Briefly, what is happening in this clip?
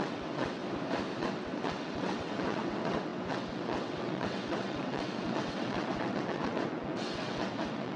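Marching drumline of snare drums and marching bass drums playing a fast, steady cadence, the strokes closely packed and evenly repeating.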